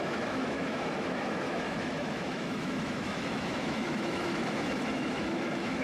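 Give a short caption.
A train running past on the tracks, its wheels clattering over the rails in a steady, loud, continuous rumble.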